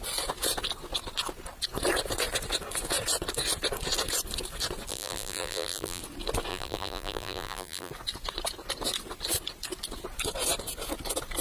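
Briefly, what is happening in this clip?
Close-miked eating: a person chewing braised chicken with wet lip smacks, a dense, irregular run of sticky clicks that grows louder in a few stretches.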